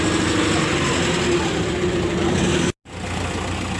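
Heavy diesel engine idling steadily. The sound drops out for an instant about three seconds in, then an engine idles on, a little lower and steadier.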